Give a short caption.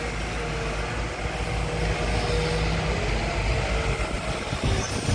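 Sumitomo SH210 excavator running as it digs: a steady diesel engine rumble with a faint steady tone over it, the level rising and falling a little with the work of the arm and bucket.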